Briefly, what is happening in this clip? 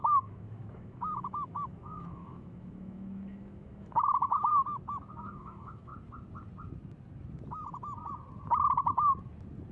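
Zebra dove (perkutut) cooing repeatedly, each phrase a quick run of short staccato coos. Some phrases are much louder than others, over a steady low hum.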